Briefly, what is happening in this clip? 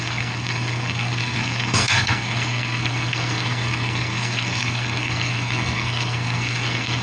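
Sardine broth at a rolling boil in a metal wok, hissing and bubbling steadily under a heap of malabar spinach leaves.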